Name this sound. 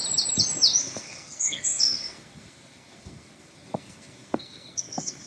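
songbird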